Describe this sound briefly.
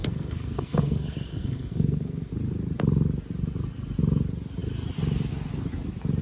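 Long-haired black cat purring softly and steadily while its chin is rubbed.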